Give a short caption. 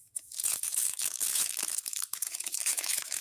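A foil trading-card pack wrapper being torn open and crinkled: a few light clicks of card handling.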